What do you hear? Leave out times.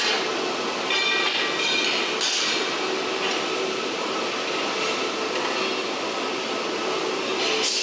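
CO2 gas-shielded wire-feed (MIG) welding arc crackling and sputtering steadily as steel brackets are welded.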